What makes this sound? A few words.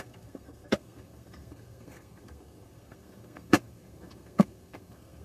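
plastic parts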